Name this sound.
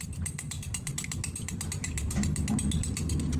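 fork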